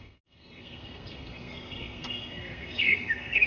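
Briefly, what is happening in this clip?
Small songbirds chirping and trilling in quick high runs.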